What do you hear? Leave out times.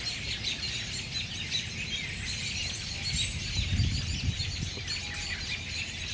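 A large flock of American robins chirping and calling together without pause, hundreds of short overlapping calls forming one dense chorus. Occasional low rumbles come through under it.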